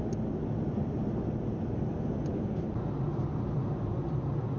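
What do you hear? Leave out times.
Steady cabin rumble of a Boeing 787 airliner, engine and airflow noise heard from inside the cabin.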